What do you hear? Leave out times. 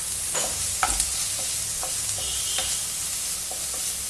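Wooden spatula stirring shredded cabbage and green chillies in a coated frying pan, with a steady light sizzle of the vegetables frying in oil and a few soft clicks of the spatula against the pan.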